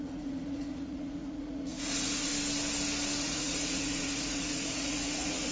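Aerosol spray paint can hissing steadily as paint is sprayed onto a canvas, starting abruptly about two seconds in. A steady low hum runs underneath.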